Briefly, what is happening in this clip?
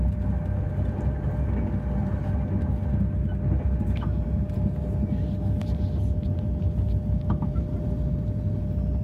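Passenger train running at speed, heard from inside the carriage: a steady low rumble with a faint constant hum.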